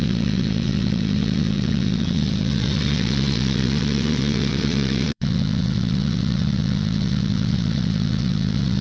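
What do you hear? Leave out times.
An engine or motor running steadily at one constant low pitch.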